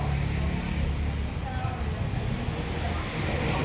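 Indistinct voices in the background over a low steady hum that fades out about one and a half seconds in.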